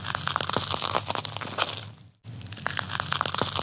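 Woodpecker pecking at tree bark: irregular, sharp taps, several a second, with a brief break a little over two seconds in.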